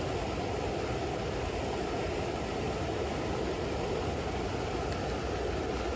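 Steady rush of a shallow creek flowing over a rocky riffle.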